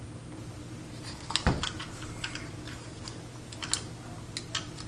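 Small plastic connector clicks and handling noise as a battery plug is worked onto an RC car's wiring lead: a few scattered light clicks, the sharpest about one and a half seconds in.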